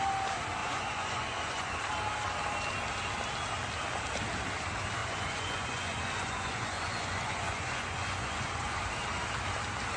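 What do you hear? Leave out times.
Steady background hiss with faint, indistinct voices in the distance.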